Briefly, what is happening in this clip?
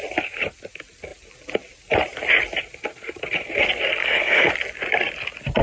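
Hands opening a small cardboard box and clear plastic packaging: scraping at the box, rustling and crinkling of plastic.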